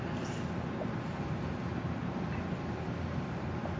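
Steady low room noise, an even rumble with no distinct events.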